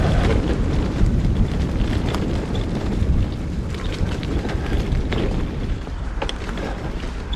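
Low wind rumble on the microphone while riding a bicycle along a dirt path, with the tyres rolling over the ground and scattered small clicks and rattles, the rumble slowly easing off.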